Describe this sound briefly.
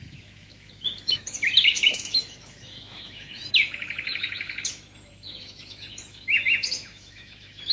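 Songbirds singing.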